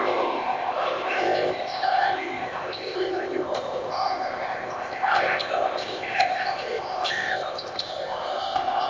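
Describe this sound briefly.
Basketball game sound in a gym: a ball bouncing on the hardwood, with indistinct players' voices and calls echoing in the hall.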